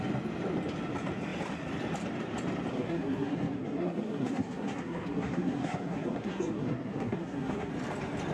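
A rake of railway passenger coaches rolling past along a station platform: a steady loud rumble of wheels on track, with irregular clicks as the wheels pass over rail joints.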